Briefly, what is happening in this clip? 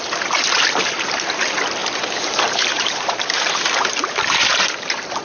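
Seawater sloshing and splashing against the hull of a Hobie Adventure Island sailing kayak under way, with a few sharper slaps of water.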